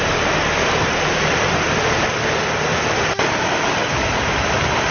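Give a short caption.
Shallow mountain creek rushing over rocks, a steady rush of water.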